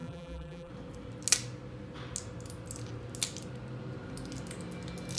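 Scattered light clicks and taps, the loudest about one and a half seconds in, over a steady room hum with a faint steady tone.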